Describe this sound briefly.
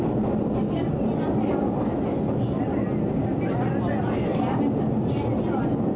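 CP series 9500 diesel railcar running on metre-gauge track, heard from inside the front cab: a steady, loud mix of engine and wheel-on-rail noise with no pause or change.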